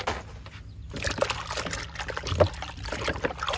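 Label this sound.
brush scrubbing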